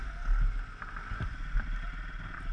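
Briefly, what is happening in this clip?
Pit bike engine running, under a steady low rumble, with several sharp knocks and clatters from the bike on rough ground.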